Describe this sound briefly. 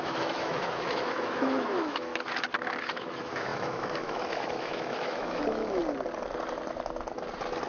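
Skateboard wheels rolling over rough pavement, with a few sharp clacks of the board on the ground.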